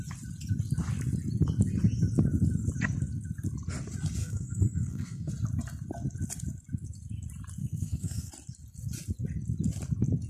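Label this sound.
watering can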